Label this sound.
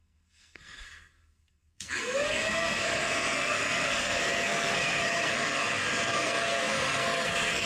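vacuum cleaner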